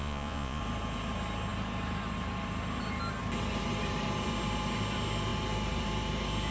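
Steady low engine drone with several faint steady tones above it. It cuts off abruptly near the end.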